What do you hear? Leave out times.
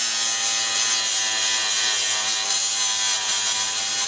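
Electric angle grinder running at full speed and grinding steel plate.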